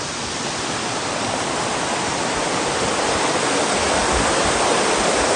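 Rushing water of a forest stream running under a footbridge: a steady, dense rush that grows a little louder.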